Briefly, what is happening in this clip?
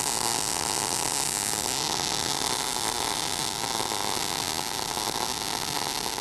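MIG welding arc with .030 ER70S-6 wire under C25 shielding gas at about 17 volts, running steadily in short-circuit transfer during a fill pass on steel pipe.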